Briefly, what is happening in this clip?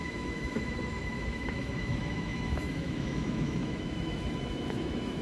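ÖBB Cityjet double-deck electric train pulling into the platform.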